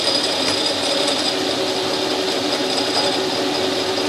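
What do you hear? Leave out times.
South Bend metal lathe running under power in screw-cutting mode, a steady whine and gear hum as a single-point tool cuts threads on a rod. Three sharp clicks cut through it.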